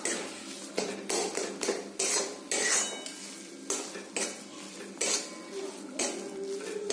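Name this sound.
spatula and pan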